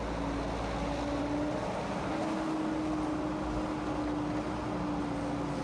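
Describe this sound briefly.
Caterpillar E120B hydraulic excavator's diesel engine running under working load as the machine swings and digs.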